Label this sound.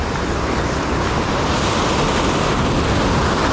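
surf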